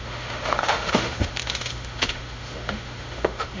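Crackling, scraping and irregular sharp clicks of a yellow plastic tray being handled and set down on gravel beneath a bead filter's drain fitting, over a steady low hum.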